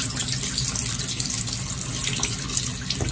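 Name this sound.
faucet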